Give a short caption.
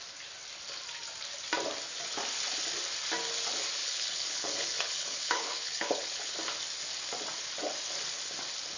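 Vegetables stir-frying in a hot stainless steel pot, a steady sizzle that swells as fresh carrot and cabbage go in, with quick clicks and taps of metal tongs against the pot as they are stirred.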